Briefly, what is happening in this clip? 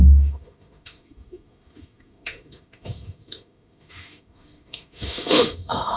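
Close-miked eating sounds: chewing, mouth smacks and small clicks as rice and fish curry are eaten by hand, with breathy exhales between mouthfuls.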